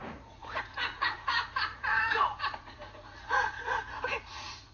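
A man laughing, in two bouts of quick repeated pulses: one about a second in and another near four seconds.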